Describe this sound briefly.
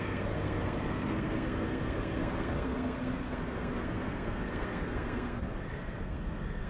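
Motorcycle engine at speed, accelerating through the gears.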